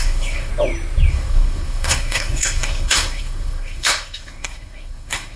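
Light plastic clicks and rattles from a fuel pump wiring connector and its plastic housing being handled and fitted together, with a dozen or so sharp, irregular clicks.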